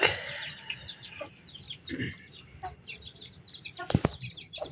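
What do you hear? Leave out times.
Aseel chickens: chicks peeping in a dense, continuous run of faint, high chirps, with adult hens giving occasional low clucks.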